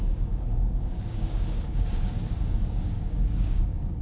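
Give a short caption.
Cabin sound of a Dodge Durango R/T's 5.7 Hemi V8 at low speed: a steady low rumble with tyre hiss on wet pavement.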